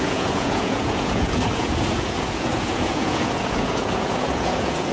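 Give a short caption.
Pouring rain and water rushing across a flooded tiled rooftop, a steady rushing noise, with water splashed around by a broom.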